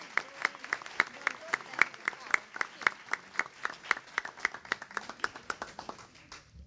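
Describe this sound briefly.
Group applause: many people clapping.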